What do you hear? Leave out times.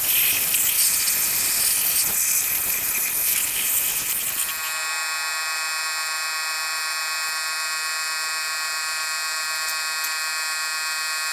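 Aerosol spray-paint can spraying black paint onto a steel suspension subframe: a strong steady hiss.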